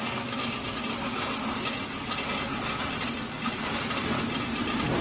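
Small oil expeller (oil mill) machine running with a steady mechanical hum while oilseed is poured into its steel hopper. The hum briefly dips and comes back up in pitch near the end.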